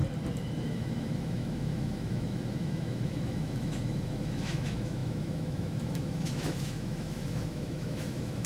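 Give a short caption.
Interior rumble of a Stockholm Metro C20 train running slowly along a platform as it pulls in to stop.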